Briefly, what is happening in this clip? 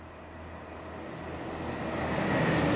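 A DB class 245 (Bombardier TRAXX P160 DE ME) diesel locomotive passes.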